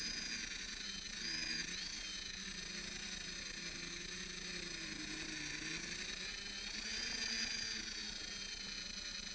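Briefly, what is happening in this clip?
Brushless motors and propellers of a DJI F550 Flame Wheel hexacopter whining in flight, heard from a camera mounted on its frame. The pitch of the whine wavers up and down as the motors speed up and slow down, over a constant high whistle.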